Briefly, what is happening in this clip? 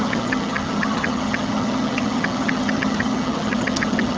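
Typing on a phone's touchscreen keyboard: quick, light ticks in irregular runs, one per key press, over a steady low hum.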